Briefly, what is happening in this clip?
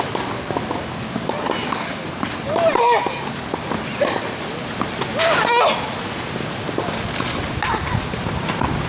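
Tennis court ambience: scattered sharp taps of tennis balls bouncing and being struck, over a steady outdoor background.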